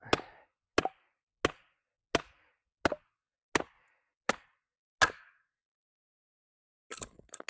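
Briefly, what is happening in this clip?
Wooden mallet knocking down into the top of an upright log to split it.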